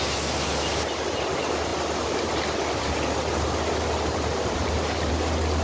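Strong wind buffeting the microphone: a steady rushing noise with a low rumble that grows stronger near the end.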